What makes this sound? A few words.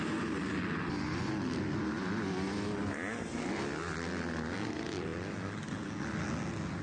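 dirt bike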